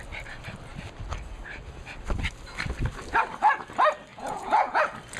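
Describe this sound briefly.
Small dog barking in short, high yips.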